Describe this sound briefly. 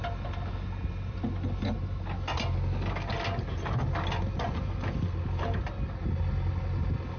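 JCB 3DX backhoe loader's diesel engine running steadily under load, with repeated knocks and clattering scrapes as the backhoe bucket digs and drags through rocks and soil, bunched in several spells.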